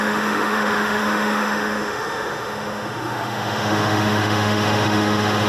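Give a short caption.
Freshly restored 1918 Emerson electric desk fan starting up and running.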